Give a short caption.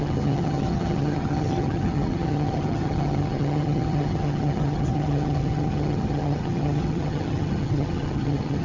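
Cabin noise of a Boeing 787-9 taxiing after landing.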